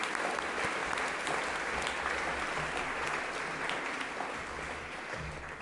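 Audience applauding, with a few sharp, close claps standing out in the first second; the applause fades away toward the end.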